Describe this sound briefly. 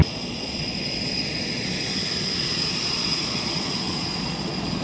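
Panavia Tornado's twin RB199 turbofan engines roaring at takeoff power, rising in level.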